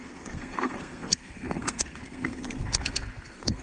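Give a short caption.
A bike ridden over rough, rocky ground: dense, irregular clattering and rattling, with wind rumbling on the microphone.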